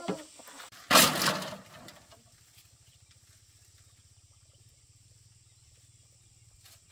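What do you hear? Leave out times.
Three loud, sharp strikes.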